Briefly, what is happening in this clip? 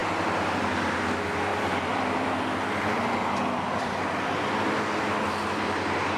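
Diesel engines and hydraulics of heavy demolition excavators working steadily, the engine note shifting up and down as the hydraulics take load.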